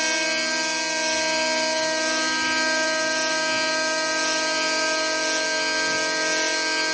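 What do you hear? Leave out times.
Amplified, prepared hurdy-gurdy playing a steady buzzing drone of many held tones over a strong hiss, unchanging in level.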